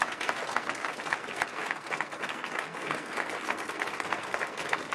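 Audience applause: many people clapping hands in a dense, steady patter that holds at the same strength throughout.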